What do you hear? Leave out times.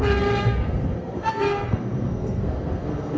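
R68/R68A subway train running with a steady low rumble of wheels on rail.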